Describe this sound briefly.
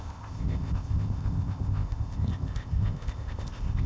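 Outdoor walking sound with a low, fluctuating rumble of wind on the microphone and a cocker spaniel panting in the heat.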